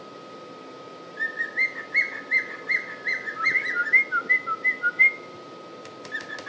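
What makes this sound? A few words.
cockatiel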